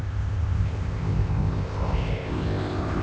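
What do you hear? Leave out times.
A car driving past on the street.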